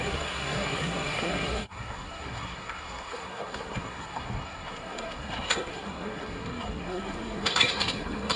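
Canal lock paddle gear being wound with a windlass: the metal ratchet and pawl clicking rapidly, with a metallic ring, from about seven and a half seconds in. Before that, steady outdoor background noise.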